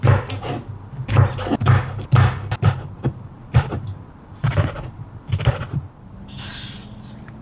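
Chef's knife chopping mushrooms on a wooden cutting board: about a dozen irregular chops, each a sharp tap with a dull thud of the blade meeting the wood. Near the end comes a short rustling scrape.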